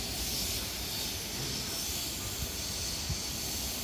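Steady hiss and low rumble from an Odakyu 1000 series electric commuter train standing at the platform.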